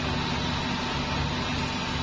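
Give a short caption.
Sawmill band saw running steadily as its blade rips along a wooden plank fed through by hand: an even, unbroken machine noise with a steady hum.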